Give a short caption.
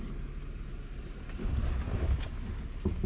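Jeep Wrangler Rubicon engine running at low speed, heard from inside the cab while crawling a steep, rutted dirt trail.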